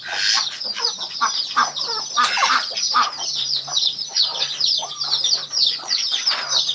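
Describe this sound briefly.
A flock of feeding chickens clucking, over a dense, continuous run of rapid high chirping. A few sharp knocks stand out.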